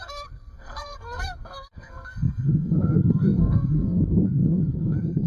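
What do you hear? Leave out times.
Geese honking, a quick run of repeated rising-and-falling calls.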